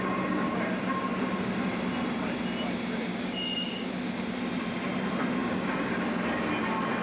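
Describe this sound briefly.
Marion Model 21 electric shovel working the bank: a steady hum under the whine of its electric motors and the grinding of its gears and drums.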